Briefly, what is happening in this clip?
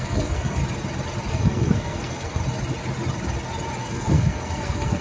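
Vehicle driving along a rough dirt track: a steady low engine and road rumble with uneven jolts.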